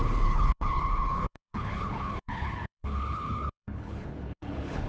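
A car's tyres squealing as it is driven hard through turns, a wavering high squeal over a low engine rumble, broken by several brief silent gaps.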